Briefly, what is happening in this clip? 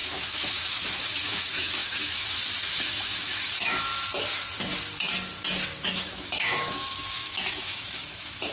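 Rice vermicelli stir-frying in a wok: a steady sizzle, with the metal spatula scraping and clacking against the pan.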